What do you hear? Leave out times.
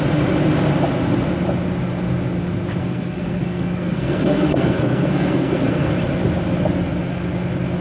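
Isuzu SUV's engine running at low revs as it crawls up a rocky off-road trail, a steady hum that swells slightly now and then.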